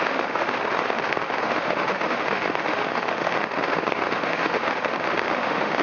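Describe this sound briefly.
Torrential rain falling steadily, a dense, even hiss of drops that holds at the same level throughout.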